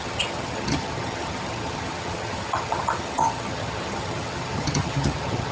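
A few faint computer mouse clicks, scattered and irregular, the sharpest about three seconds in, over a low steady electrical hum.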